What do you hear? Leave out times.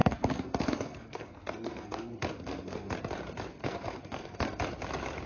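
Car engine running with many irregular sharp pops and bangs.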